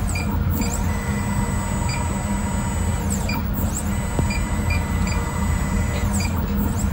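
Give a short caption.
Stepper motor of a desktop dip coater moving its hanger arm.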